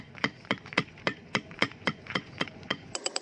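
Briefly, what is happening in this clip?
Forged steel axe blade chopping leafy greens against a wooden block: rapid, even knocks of the blade striking the wood.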